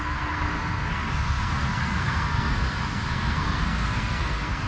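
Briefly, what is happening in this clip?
Distant road traffic.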